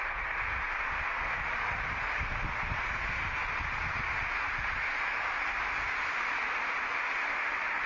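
Loud, steady hiss from a heavily amplified covert recording, with an uneven low rumble underneath and no clear sound standing out.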